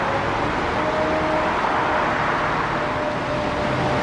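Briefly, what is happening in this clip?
Heavy diesel machinery running under load.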